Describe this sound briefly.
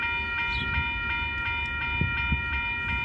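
Level crossing warning bells ringing continuously while the crossing lights flash for an approaching train.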